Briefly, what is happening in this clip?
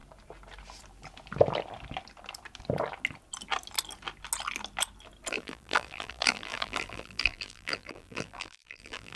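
Close-miked mouth sounds of sipping bubble milk tea through a wide straw and chewing the tapioca pearls: irregular soft clicks, with a few louder ones.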